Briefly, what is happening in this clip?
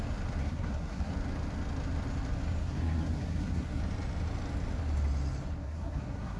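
International DT466E turbo-diesel inline-six of a 2004 Blue Bird 3800 school bus, with its Allison MD3060 automatic, running under way as heard inside the cabin: a steady low drone whose note changes a few times.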